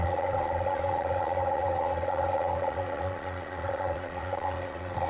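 Steady low background hum made of several held tones, the lowest one pulsing evenly about three times a second.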